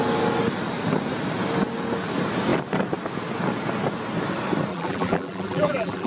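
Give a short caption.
Car cabin noise at highway speed: a steady rush of engine, tyre and wind noise.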